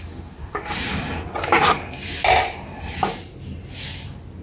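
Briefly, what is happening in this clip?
A metal spoon scraping and clinking in a mixing bowl of batter as batter is scooped out.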